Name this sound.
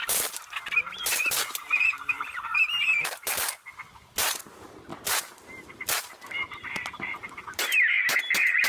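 shotgun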